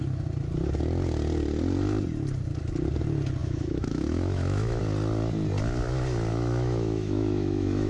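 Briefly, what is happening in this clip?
Kawasaki KLX 140L dirt bike's single-cylinder four-stroke engine under way on a rough trail, its revs rising and falling repeatedly with the throttle and gear changes.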